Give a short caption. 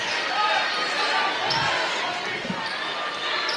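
A basketball being dribbled on a hardwood gym floor, with a steady murmur of crowd noise filling the gym.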